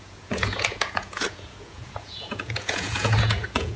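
Plastic sweet packet crinkling and crackling in a run of irregular short crackles, starting about half a second in, as gummy jelly cola bottles are emptied from it onto a plate.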